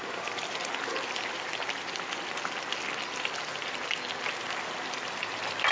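Fish curry simmering in a pot, with a faint steady crackle and scattered small pops. A few sharper clicks come near the end.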